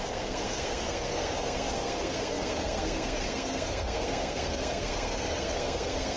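Steady running noise of an aquarium pump and moving water, with a low steady hum underneath.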